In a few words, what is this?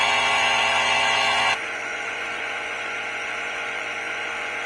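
air compressor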